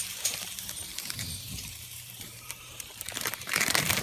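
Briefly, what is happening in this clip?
Plastic wrapping crinkling and rustling in bursts, with light clicks, as burger fixings and wrapped cheese slices are handled.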